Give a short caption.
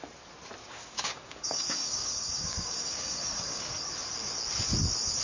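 Toy sonic screwdriver buzzing.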